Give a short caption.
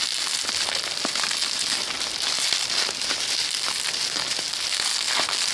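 Bubble wrap and a plastic bag crinkling as hands unwrap a parcel, a steady rustle with irregular sharper crackles.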